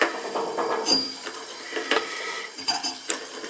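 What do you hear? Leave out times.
Pipe wrenches clicking and scraping against a threaded copper fitting on a water heater's water connection as it is turned, with several sharp metallic clicks.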